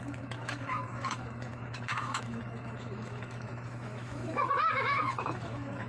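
A few sharp clinks and knocks as raw shrimp are tipped from a bowl into a stainless steel pot, over a steady low hum. About four and a half seconds in comes a short high-pitched call, the loudest sound.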